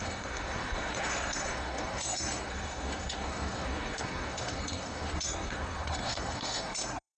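Light metallic clinks and ticks of climbing hardware, such as carabiners on a harness, jangling at irregular moments. The sound cuts out abruptly near the end.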